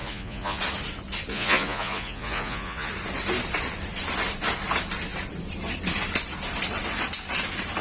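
Banana leaves and a nylon mesh hanging dryer rustling and clicking irregularly as the leaves are hung inside it by hand, over a steady high insect drone.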